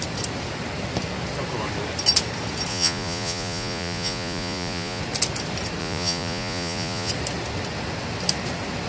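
Steel lifting chain clinking and jangling as it is handled around a hanging stone, in scattered clinks over a steady low rumble.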